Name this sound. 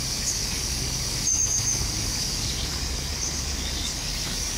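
insects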